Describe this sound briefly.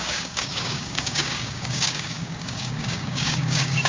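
Lumps of dry sand-cement crushed and crumbled by hand over a basin of water: a dense run of gritty crunching and crackling as the chunks give way, with crumbs and powder pouring down.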